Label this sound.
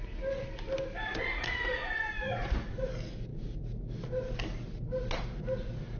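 chicken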